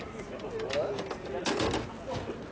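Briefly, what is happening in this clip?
Toggle latches on an aluminium storage box being unclipped and the lid lifted: a handful of sharp metallic clicks and knocks.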